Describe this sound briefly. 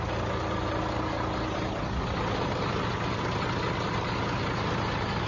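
The 1995 Hino Ranger dump truck's J08C inline-six diesel engine running steadily.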